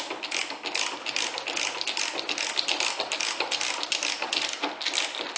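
Hand ratchet screwdriver clicking rapidly and unevenly, several clicks a second, as it drives the bolt into a hollow wall anchor in plasterboard. The anchor is still opening easily, not yet tight.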